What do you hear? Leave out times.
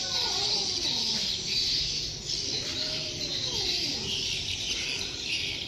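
Roosters crowing: several long, drawn-out calls that sag and fall in pitch, some overlapping, over a steady high hiss.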